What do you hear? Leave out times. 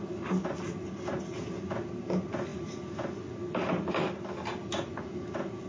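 Clicks and knocks of a plunge router and its parallel edge guide being handled and fitted on the guide rods on a wooden bench top. A quick run of sharp clicks comes first.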